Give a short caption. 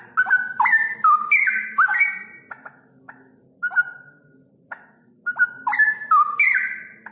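Straw-headed bulbul (cucak rowo) singing.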